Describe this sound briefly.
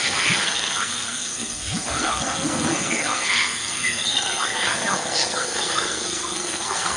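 Tropical forest ambience: many birds whistling and chirping in short gliding calls over a steady high drone, with one longer call that slowly falls in pitch late on.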